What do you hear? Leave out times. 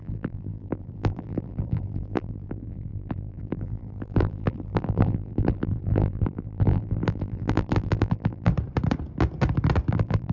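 Large fireworks display: many shells bursting in rapid, overlapping bangs over a low rumble.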